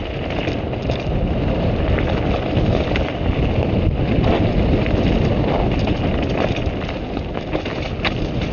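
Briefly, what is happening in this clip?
Mountain bike descending a rocky dirt trail: a steady rumble and crunch of tyres over dirt and loose stones with the bike rattling, and a few sharp knocks as it hits rocks.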